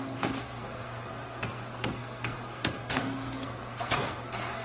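AnaJet direct-to-garment inkjet printer's print head carriage moving out of its maintenance station: a run of irregular mechanical clicks and knocks, loudest about half a second in and about four seconds in, with two short low motor tones over a steady low hum.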